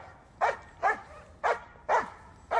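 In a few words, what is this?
dog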